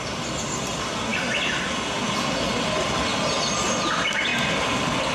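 Rain-and-forest soundscape played over the theatre sound system: a steady hiss of rain with short bird calls about one and a half seconds in and again around four seconds.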